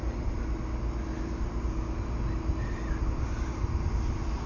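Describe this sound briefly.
Telescopic crane running while its basket is moved, a steady low rumble mixed with wind on the microphone.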